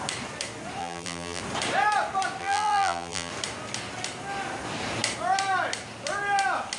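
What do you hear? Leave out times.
Steel brace pin installation work: a fast run of sharp metallic clicks and knocks.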